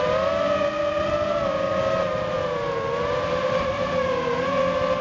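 Walkera F210 racing quadcopter's brushless motors and propellers whining in flight, heard close up from the camera mounted on the quad. The pitch wavers up and down continually with the throttle.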